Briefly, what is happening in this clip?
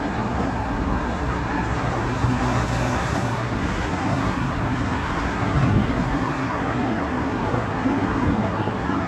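Traffic on a busy urban main road: cars passing steadily in a continuous rumble.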